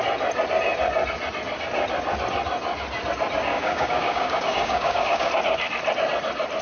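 MTH RailKing O-gauge model steam locomotive and its loaded flat cars running past on three-rail track: a steady running noise of motor, wheels and rails, a little louder in the middle as the locomotive and first cars pass close.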